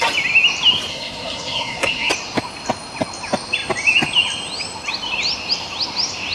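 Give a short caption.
Birds chirping throughout.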